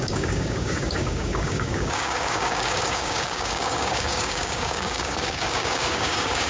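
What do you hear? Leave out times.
Food cooking in a pan or pot.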